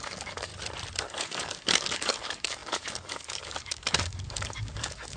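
Irregular crackling and scuffing of a small dog walking in a four-wheel wheelchair along a concrete sidewalk, its wheels rolling and paws stepping. A low rumble comes in about two-thirds of the way through.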